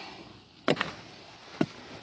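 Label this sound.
hammer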